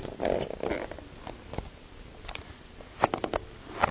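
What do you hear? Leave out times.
Tapping on objects: irregular taps and clicks mixed with scratchy rustling.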